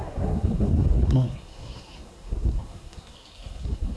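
Wind buffeting an outdoor microphone: an uneven low rumble that swells about a second in and then dies back to lighter gusts.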